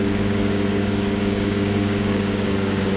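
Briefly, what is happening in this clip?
Paramotor engine and propeller running steadily in flight, close to the microphone.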